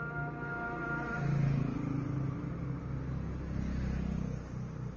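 Motorcycles riding past on the road, their engines swelling to a peak about two seconds in and again near four seconds, then fading. In the first second and a half a steady high-pitched tone with several overtones sounds over them and then stops.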